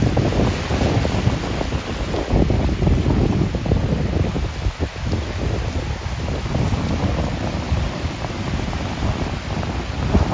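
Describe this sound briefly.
Wind buffeting the microphone in gusts over small waves washing on a sandy beach.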